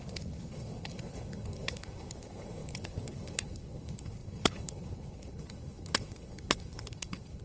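Open fire burning: a steady low rush of flames with frequent crackles. Three louder, sharper pops come in the second half.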